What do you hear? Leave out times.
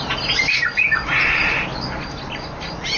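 Several caged birds chirping and calling in short, scattered bursts, overlapping at times, over a faint steady high-pitched tone.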